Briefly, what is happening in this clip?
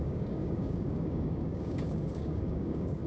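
Steady, even roar of airliner cabin noise inside an Airbus A319 in flight: engine and airflow noise heard from a window seat, strongest in the low range.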